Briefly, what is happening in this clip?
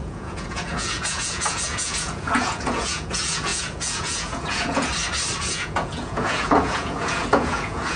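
Kitchen utensils scraping and rubbing against a container.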